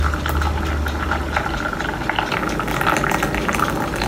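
Hot water pouring in a thin stream into a glass mug, a faint steady trickling and splashing as the mug fills.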